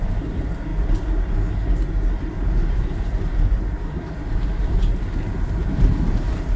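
Wind buffeting the microphone of a handlebar-mounted GoPro on a moving bicycle, a steady low rumble, mixed with the tyres rolling over a dirt path and a few faint ticks from the bike.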